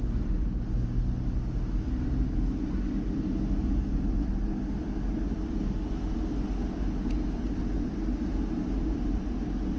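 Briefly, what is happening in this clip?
Steady low rumble of a car driving at moderate speed, engine and tyre noise heard from inside the cabin.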